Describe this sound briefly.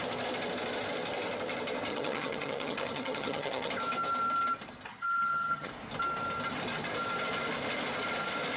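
Cat D6T LGP crawler dozer running under way, its C9.3 ACERT diesel engine steady throughout.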